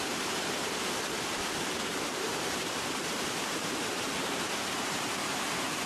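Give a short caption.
Steady rushing of flowing water, like a mountain stream.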